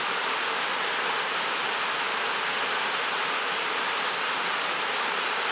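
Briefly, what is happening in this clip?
River water running fast over a shallow, rocky riffle: a steady, even rush of flowing water with no breaks.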